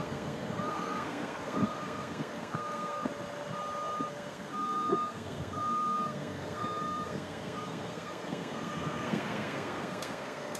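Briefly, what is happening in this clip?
Heavy forklift backing up.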